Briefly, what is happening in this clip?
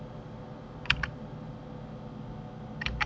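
Computer keyboard keys and mouse buttons clicking.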